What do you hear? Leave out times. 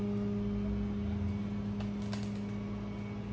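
Koenigsegg Agera RS's twin-turbo V8 idling steadily.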